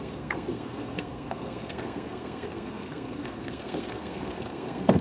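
Water sloshing around a small boat, with light scattered clicks and one sharp knock about five seconds in.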